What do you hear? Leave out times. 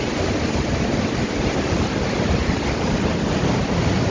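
Mountain stream rushing over a rocky cascade and small waterfall.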